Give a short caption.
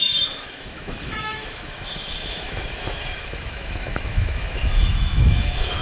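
Motorcycle riding slowly through street traffic: a low rumble of engine and wind, with short, high vehicle horn toots several times.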